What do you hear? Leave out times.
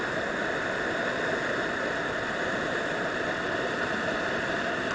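Whitewater river rapids rushing, a steady even roar of churning water.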